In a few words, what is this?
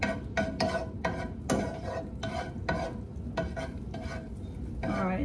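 stirring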